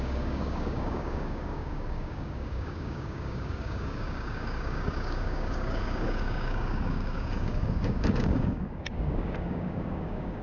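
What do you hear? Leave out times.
Road traffic heard from a moving electric scooter, with wind rumbling on the helmet-mounted microphone.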